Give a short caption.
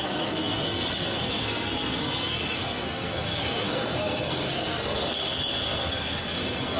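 Indistinct babble of many people talking at once in a crowded room, over a steady background noise.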